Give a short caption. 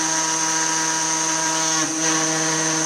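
CNC 2418 desktop router's spindle motor running with a steady whine as its bit engraves birch plywood.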